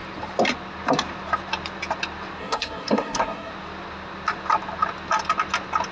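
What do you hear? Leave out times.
Metal clinks, rattles and knocks as a car's belt pulley assembly and hand tools are handled, irregular and scattered, over a steady low hum.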